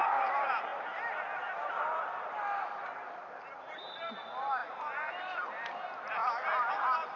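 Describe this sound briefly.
Outdoor youth lacrosse game: voices of players, coaches and spectators calling out across the field during play, with a few short sharp knocks.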